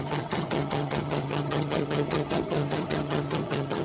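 Portable embroidery machine stitching, its needle bar clattering in a rapid, even stitch-by-stitch rhythm over a steady motor hum. This is a test run after the bobbin case was replaced, and it sews on without a thread-break stop.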